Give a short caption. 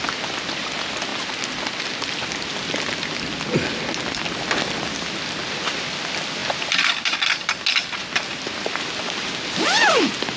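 Steady rain falling after a hailstorm.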